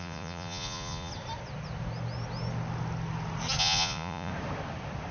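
Goats bleating: three short, high-pitched bleats, a faint one about half a second in, a loud one about three and a half seconds in, and the loudest, wavering one near the end.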